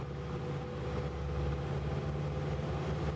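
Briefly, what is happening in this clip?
A Cessna 150's four-cylinder Continental O-200 engine and propeller running at reduced approach power, heard from inside the cockpit with airflow noise.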